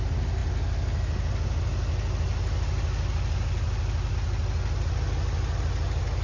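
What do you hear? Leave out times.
1987 Ford F-250's gasoline V8 idling steadily, heard with the hood open.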